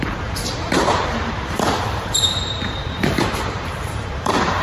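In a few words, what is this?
tennis ball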